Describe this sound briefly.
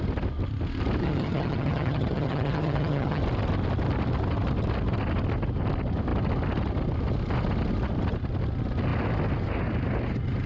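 Quad (ATV) engine running under throttle while being ridden.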